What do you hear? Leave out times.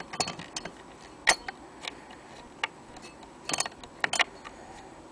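Irregular clicks and knocks as the cast-iron hand-crank attachment of an antique sewing machine and its wooden base are handled: metal parts clicking and wood tapping.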